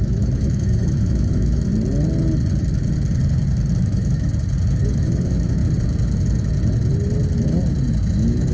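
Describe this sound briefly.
Low, steady rumble of a group of motorcycle engines idling close by.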